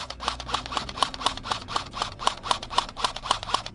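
G36 airsoft electric rifle firing a rapid string of single shots, about four a second, around fifteen in all, stopping shortly before the end.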